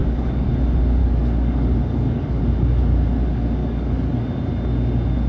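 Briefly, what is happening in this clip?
SEPTA Route 101 trolley, a Kawasaki light rail car, heard from inside as it runs along the track.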